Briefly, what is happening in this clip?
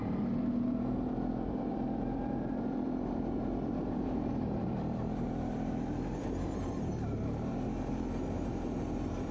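ATV engine running under throttle as the quad is ridden across ice.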